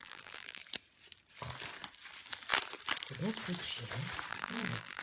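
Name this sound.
wrapping paper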